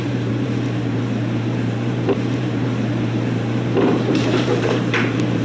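A steady low hum over a light background hiss, with a few faint clicks about four to five seconds in.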